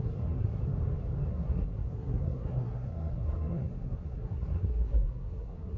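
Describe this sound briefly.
Steady low rumble of engine and road noise inside a manual car as it drives along.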